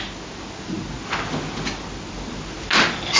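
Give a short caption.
Dry houseplant leaves rustling and crackling in short bursts as they are plucked off and handled.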